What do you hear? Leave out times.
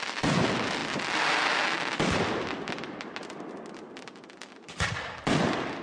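Aerial fireworks.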